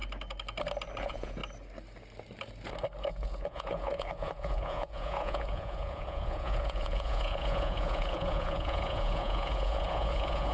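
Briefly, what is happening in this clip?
Mountain bike ridden over rocks and gravel, recorded on a camera mounted on the bike or helmet: the bike and stones rattle and clatter under the tyres, with wind rumble on the microphone.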